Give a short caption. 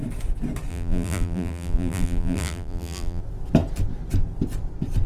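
Wide-bladed kitchen knife rough-chopping garlic cloves on a wooden cutting board: a quick, uneven run of sharp taps of the blade striking the wood.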